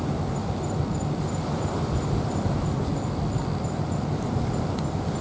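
Outdoor ambience: a steady low rumble, with a faint, high insect chirp repeated about three times a second.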